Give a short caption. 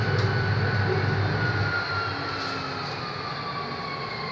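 Electric tram running on its rails.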